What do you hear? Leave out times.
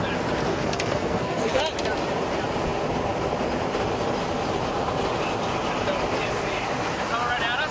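Tornado winds rushing around a storm-intercept vehicle.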